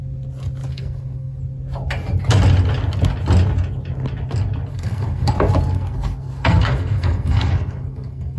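Wire cat playpen rattling and its plastic floor tray knocking as a kitten scrabbles and tumbles against the bars, an irregular string of knocks and rustles starting about one and a half seconds in.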